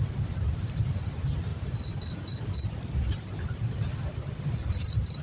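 Insects calling: a steady high-pitched trill, with groups of quick chirps a little lower that come and go, over a faint low rumble.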